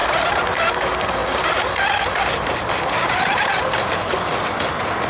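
Sigma Evo radio-controlled racing boat running flat out across the water: a rough, buzzing motor and hull noise that surges louder three times.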